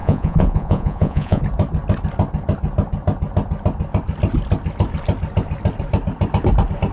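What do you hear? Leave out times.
Small single-cylinder engine of a motorized bangka (outrigger boat) starting up and running with a rapid, even putter.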